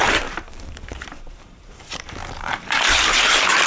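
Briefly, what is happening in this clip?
Gift-wrapping and tissue paper being torn and crumpled by hand in bursts of rustling.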